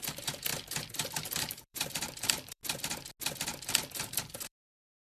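Typewriter keys clacking in a fast, uneven run, broken by a few brief pauses and stopping about four and a half seconds in.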